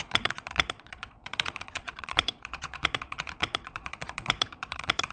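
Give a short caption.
Fast typing on a Royal Kludge RK H81 mechanical keyboard with linear RK SkyCyan switches: a rapid, continuous run of keystroke clacks, with a few short pauses.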